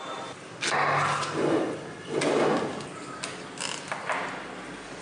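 Small magnetic balls clicking and clattering against each other as pieces are snapped onto a magnet-ball maze wall: a sharp snap about a second in, a couple of seconds of clattering, then a few single clicks.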